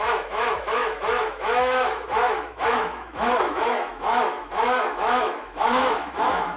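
Handheld stick blender running in a bowl of goat milk, olive oil and lye soap batter, its motor pitch rising and falling about three times a second as it is worked through the mixture.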